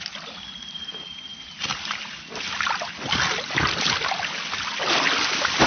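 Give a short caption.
Water splashing and sloshing as a mesh scoop net on a long pole is churned and dragged through a shallow concrete irrigation ditch, raking out fallen leaves and mud.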